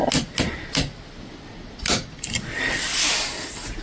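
Several sharp, irregular clicks from an Ashton Drake Chloe interactive baby doll as it is handled, most of them in the first two seconds.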